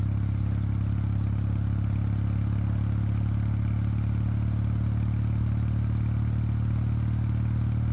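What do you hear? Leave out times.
Kawasaki W800 Street's air-cooled parallel-twin engine through its stock exhaust, running at a steady cruising speed with an even, unchanging note.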